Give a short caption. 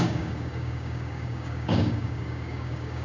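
A vehicle engine idling steadily, with two short, loud, noisy bursts over it.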